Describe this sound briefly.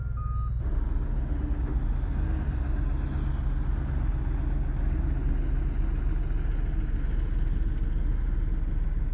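Diesel engines of a bulldozer and dump trucks running steadily under work.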